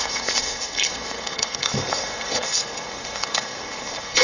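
Paper inserts from an iPod box rustling and crinkling as they are folded and set down by hand, with soft scattered clicks and a sharper click near the end.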